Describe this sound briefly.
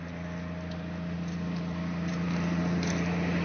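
A steady low engine hum that holds one pitch and grows gradually louder, typical of a motor vehicle running nearby.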